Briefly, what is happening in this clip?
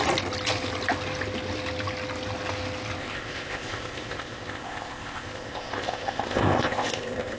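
Water pouring and splashing as a small plastic micro sluice is tipped up and its concentrates are rinsed off into a tub, with scattered small splashes and knocks and a steady hum underneath.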